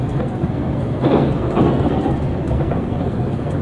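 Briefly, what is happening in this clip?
Train running along the track, heard from inside the carriage.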